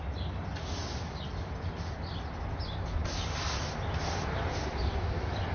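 Stiff-bristle hand brush scrubbing loose sawdust back and forth over a wooden board, in repeated brushing strokes, packing it into a glued gap. A low steady hum runs underneath.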